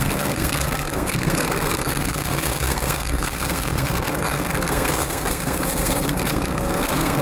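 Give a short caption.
Honda Civic rally car's engine at full throttle, heard from inside the cabin.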